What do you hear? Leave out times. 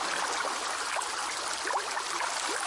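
A crab's mouthparts chewing a pomegranate aril: a steady wet crackle of fine clicks.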